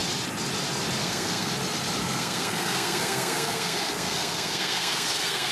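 Loud, steady rumbling noise, a drama soundtrack effect, with a few faint clicks through it; it cuts off abruptly at the end.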